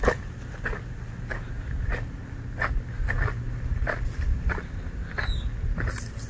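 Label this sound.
footsteps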